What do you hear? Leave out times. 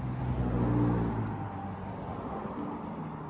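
Road traffic: several cars passing by one after another, each swelling and fading.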